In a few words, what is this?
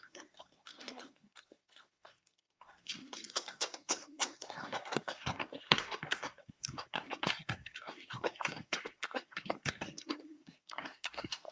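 chewing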